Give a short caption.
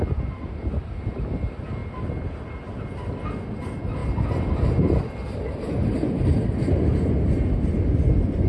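Freight train cars, mostly autoracks, rolling past: a steady rumble and rattle of steel wheels on the rails, swelling louder a few times as cars go by.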